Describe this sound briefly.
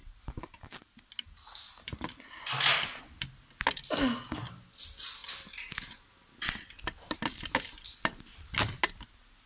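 Hands working toy packaging: irregular crinkling and rustling with scattered sharp clicks and crackles, as a wrapped LOL Surprise-style ball is cut and opened.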